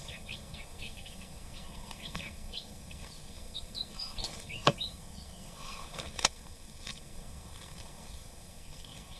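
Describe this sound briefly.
A heavy cleaver knocking now and then against a wooden chopping block while a whole fish is scaled and cut, about a dozen sharp, irregularly spaced strokes, with birds chirping.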